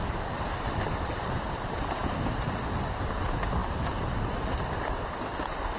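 Steady wind and tyre rumble on a rough dirt trail, picked up by a camera mounted on a moving bike, with a few light clicks and rattles.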